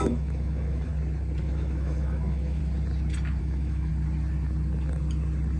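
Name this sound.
hum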